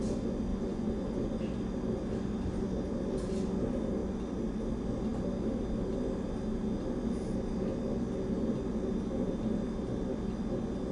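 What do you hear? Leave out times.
Steady low hum of background room noise, with a few faint clicks scattered through it.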